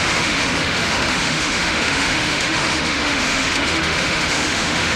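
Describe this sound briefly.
Syma X5C quadcopter's small motors and propellers running in flight: a steady buzzing whine whose pitch wavers up and down, over a constant hiss of wind.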